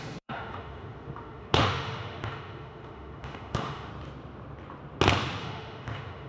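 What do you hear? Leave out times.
Volleyball being hit and dug in a gym drill.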